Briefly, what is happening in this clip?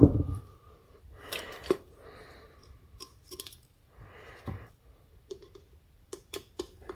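Scattered small metal clicks and glove rustling as new screws with lock washers are started into the halves of a tractor carburetor by hand and with a screwdriver.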